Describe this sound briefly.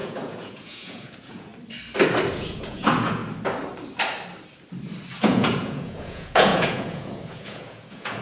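Contract papers being handled and signed on a table: about seven sharp knocks and rustles at irregular intervals, each dying away quickly.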